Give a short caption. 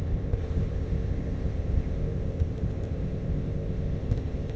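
Steady cabin noise of an airliner on final approach to landing, heard from inside the cabin.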